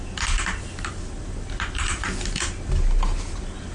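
Computer keyboard keys tapped in a few short clusters of sharp clicks, as a link is pasted into a web browser's address bar.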